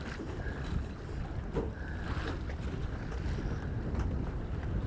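Wind buffeting the microphone over the steady rush and slap of water along the hull of a small Puck-class sailboat under way.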